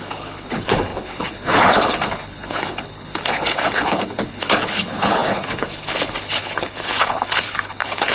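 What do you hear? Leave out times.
Paper rustling and pages being leafed through in a file, with scattered clicks and knocks as things are handled on a desk, over a low steady hum.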